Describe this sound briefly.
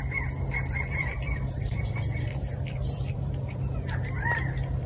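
Birds calling.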